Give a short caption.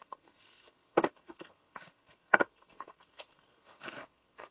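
Handling noise of wooden parts and clamps: scattered knocks, clicks and light scraping of plywood and wood blocks.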